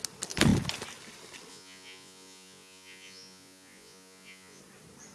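A quick run of sharp clicks and then one loud knock about half a second in. After that come a few faint, short, high bird chirps.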